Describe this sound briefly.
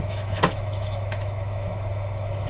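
Steady low electrical hum with a few faint short clicks and taps.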